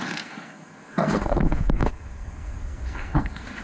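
Handling knocks and clicks of a screwdriver working on small 3D-printer extruder parts: a tight cluster of knocks with a low thud about a second in, then a single sharp click later.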